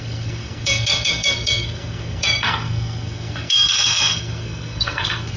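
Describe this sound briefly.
Wire whisk beating pancake batter in a cut-glass bowl to work out the lumps.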